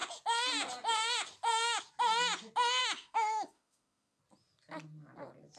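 Newborn baby crying in a run of short, loud wails, about two a second, that stop abruptly about three and a half seconds in; a hungry cry for the nipple. A fainter voice follows near the end.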